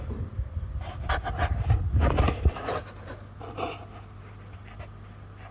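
Rustling and handling noise with scattered faint clicks and a low rumble, ending in one sharp knock about two and a half seconds in. Then quiet room tone with a faint low hum.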